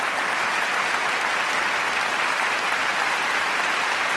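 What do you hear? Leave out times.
Audience applauding after a classical piece has ended: dense, steady clapping that eases slightly in loudness later on.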